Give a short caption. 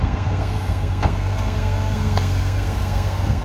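Caterpillar 315C tracked excavator running steadily at work, its diesel engine and hydraulics droning, with a few sharp knocks as it digs.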